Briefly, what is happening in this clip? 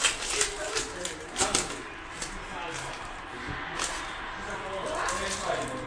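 Foil wrappers of Panini Donruss football card packs crinkling and tearing as the packs are ripped open by hand. Many sharp, irregular crackles run throughout.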